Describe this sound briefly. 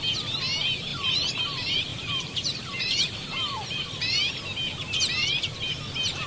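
Chorus of many migrating birds: a dense, continuous high twittering of small birds.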